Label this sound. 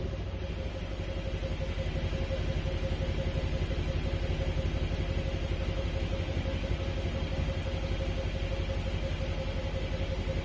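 car engine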